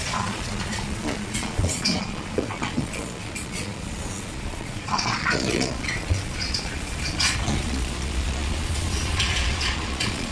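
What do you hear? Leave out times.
Small dogs eating dry kibble from stainless steel bowls: scattered light clinks of the metal bowls on the tile floor and crunching of the food.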